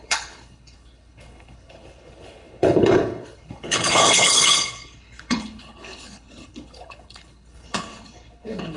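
A metal ladle and spoon clinking and scraping against the stainless-steel inner pot of an Instant Pot while stirring cooked chickpeas. Scattered light clinks, with a knock about two and a half seconds in and a louder, ringing metal scrape just after it.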